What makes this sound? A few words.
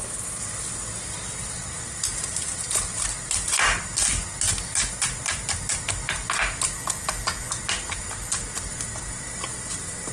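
wok cooking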